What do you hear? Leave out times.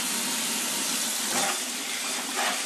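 A kitchen sink's pull-out sprayer sends a fairly weak stream of water onto the metal fins of a CPU tower heatsink, a steady splashing hiss that changes in tone as the heatsink is turned under the stream.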